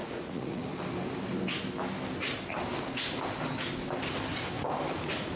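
Footsteps and light knocks as a person walks through an empty room, about a dozen irregular steps, over a faint steady hum.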